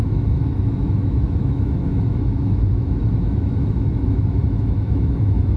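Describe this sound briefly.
Steady cabin noise inside a Boeing 737 MAX 8 airliner in flight: a low rumble of airflow and its CFM LEAP-1B turbofan engines, with a faint steady whine above it.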